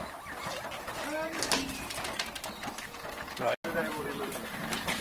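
Indistinct men's voices with scattered knocks from hoses and metal couplings being handled. The sound cuts out completely for a moment a little past three seconds in.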